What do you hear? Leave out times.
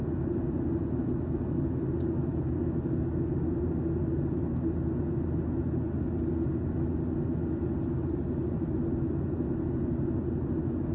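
Boeing 737 jet airliner in flight, its engine and airflow noise a steady, loud, low drone that does not change.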